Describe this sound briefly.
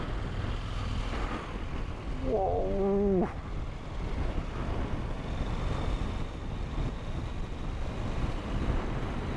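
Husqvarna Norden 901's parallel-twin engine running on the move, its pitch rising and falling with the throttle, under heavy wind noise on the microphone and tyre rumble on gravel.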